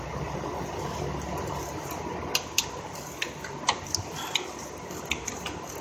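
Metal hand tool clicking and tapping against engine parts as a fastener is worked loose by hand. A few sharp, irregular clicks start about two and a half seconds in, over a steady low hum.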